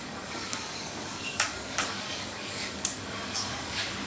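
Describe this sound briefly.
Metal spoons clicking and scraping against small bowls while eating.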